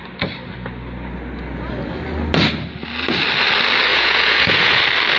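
Fireworks shells bursting in the air: a few sharp bangs, the loudest about two and a half seconds in. After that a hiss with many small cracks rises and holds to the end.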